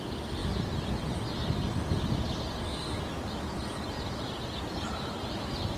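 Open-top hopper cars of a freight train rolling past, a steady low rumble, with birds chirping over it.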